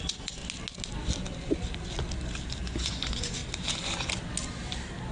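Plastic lollipop wrapper crackling as hands shake it and tear it open. There is a quick run of about seven sharp crackles in the first second, then softer, denser crinkling in the middle, over a low steady rumble.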